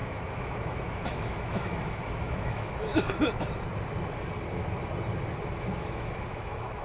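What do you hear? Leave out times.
Indian Railways express coaches running at speed on the track.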